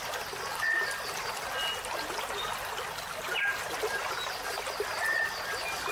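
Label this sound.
water, birds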